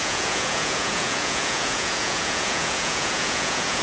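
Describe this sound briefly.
Water falling in thin streams down a rock wall into an aquarium pool: a steady, even hiss that does not change.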